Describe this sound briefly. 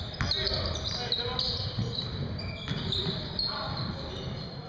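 Basketball bouncing on a hardwood gym floor with sharp knocks of dribbles and footfalls during a full-court game, under players' voices and shouts in a large hall.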